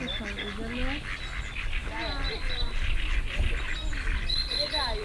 Morasko, close to Campus UAM, Moraskie ponds - teenager ducks
(binaural) many different birds sharing space around the pond. a group of young ducks running right by my feet. as usual plenty of people resting at the pond, walking around, feeding the birds.